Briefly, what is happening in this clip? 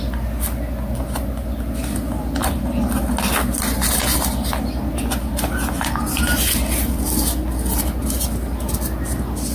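A sheet of origami paper rustles and crinkles as hands fold it and press the creases, with scattered short crackles and taps against the cutting mat, over a low steady hum.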